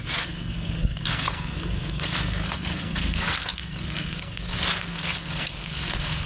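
Footsteps crunching through dry leaves and bamboo litter, with stems and vines brushing past, in irregular steps.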